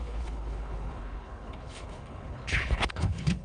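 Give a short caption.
Low steady rumble of a stopped vehicle, with a few sharp knocks and clicks.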